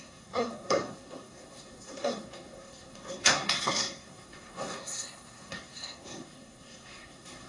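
Scattered clicks, knocks and light metallic clinks of hand tools and small parts being handled on a small engine's carburettor and air filter, one clink ringing briefly about five seconds in.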